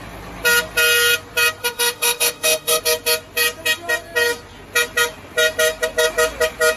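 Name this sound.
vehicle horn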